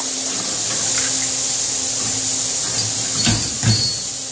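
Steady hiss and low hum of a loud hospital decontamination room. Two dull knocks come about three and a half seconds in as instruments and a brush are handled in a stainless steel sink of detergent.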